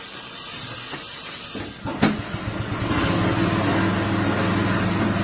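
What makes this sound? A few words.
electric motor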